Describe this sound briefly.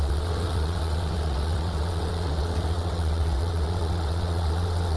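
Caterpillar 320 hydraulic excavator's diesel engine running under load with a steady low drone.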